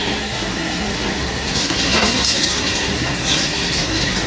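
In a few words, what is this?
room ambience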